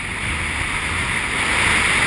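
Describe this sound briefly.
Snowboard sliding and scraping over packed snow.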